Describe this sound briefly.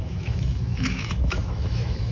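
A low steady hum with a few faint, short scrapes and clicks from a hoof knife and hands working the sole of a horse's abscessed heel.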